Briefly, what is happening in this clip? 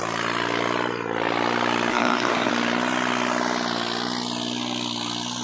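Tractor diesel engine running steadily under heavy load while dragging a weighted disc harrow through soil.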